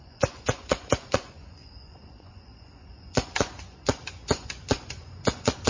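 Paintball marker firing semi-automatic: a quick string of five sharp pops, a pause of about two seconds, then a longer rapid string of pops, about five a second.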